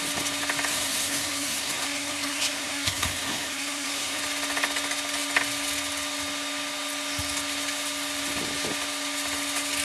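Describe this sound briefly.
A steady electrical hum over a hiss, with scattered faint ticks and knocks.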